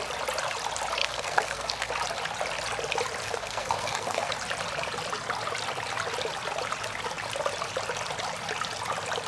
Frederick Cres, Port Ellen, Isle of Islay, UK - Rain water drain pipe
Sound of a rain water drain pipe on the beach of Port Ellen.
Recorded with a Sound Devices MixPre-6 mkII and a pair of stereo LOM Uši Pro.